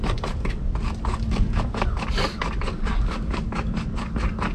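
The bristles of a hoof pick's brush scrubbing dirt out of the sole of a horse's hoof, in quick, repeated scratchy strokes, several a second.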